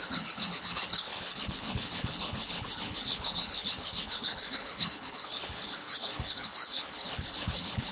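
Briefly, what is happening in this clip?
Steel knife blade being stroked rapidly back and forth on a wetted Buck pocket natural sharpening stone: a continuous gritty scraping that pulses with each stroke. He is pressing hard to grind faster.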